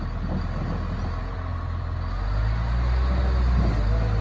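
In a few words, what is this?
wheel loader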